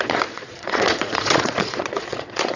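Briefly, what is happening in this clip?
Plastic packets of basmati rice crinkling as hands squeeze and handle them: a near-continuous crackly rustling with a few brief pauses.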